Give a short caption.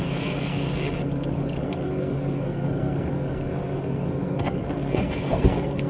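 Small outboard kicker motor running steadily at trolling speed.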